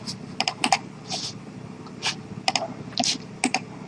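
Computer mouse buttons clicking, mostly in quick press-and-release pairs, as a file is selected and right-clicked, with a few soft hissy noises in between.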